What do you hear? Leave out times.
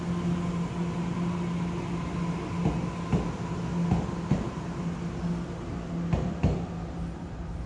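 Steady hum from a Taiwan Railways Taroko Express tilting electric train standing at the platform, its air-conditioning and auxiliary equipment running with two low droning tones.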